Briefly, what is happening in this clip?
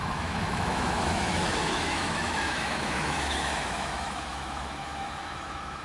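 SNCF TER diesel railcar passing at speed.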